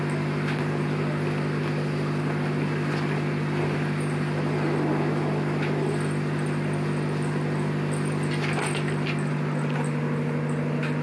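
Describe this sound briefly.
A steady low mechanical hum, like a small motor running, with a few light knocks and taps.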